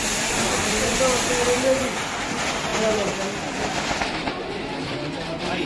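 Rice grains pouring from a sack into a large cooking cauldron of liquid and ghee: a steady rushing hiss that stops sharply about four seconds in.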